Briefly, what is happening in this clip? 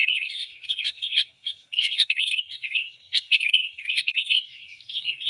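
Sooty-headed bulbuls (kutilang) calling: rapid, chattering chirps in busy phrases with short breaks between them, kept up without pause. This is a lure call for attracting bulbuls.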